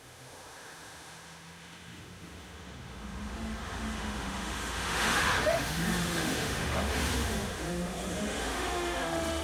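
A low, engine-like rumble, like a vehicle approaching, builds up from about one and a half seconds in and stays loud. Wavering pitched tones sound above it.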